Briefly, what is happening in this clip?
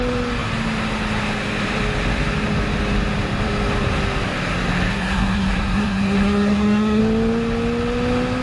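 Honda sport motorcycle engine heard from the bike on track, with wind rushing over the rider.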